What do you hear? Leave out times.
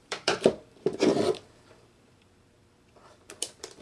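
Hand tools and wire being handled while a wire is fitted into a DIN-rail terminal block: scattered clicks, taps and short scrapes.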